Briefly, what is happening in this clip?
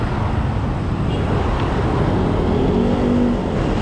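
Street traffic.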